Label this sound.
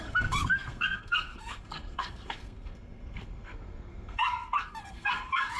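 dog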